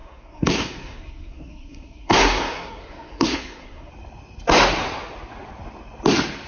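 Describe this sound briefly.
A 33-shot consumer fireworks cake firing.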